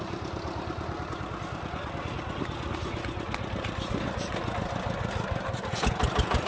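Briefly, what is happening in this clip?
Công nông farm truck's single-cylinder diesel engine chugging with rapid, even firing pulses as the truck moves slowly, laden with soil.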